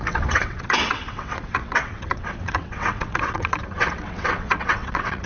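Small, irregular metallic clicks and clinks of a bolt with its lock washer and flat washer being lined up with a nut plate and threaded into it by hand.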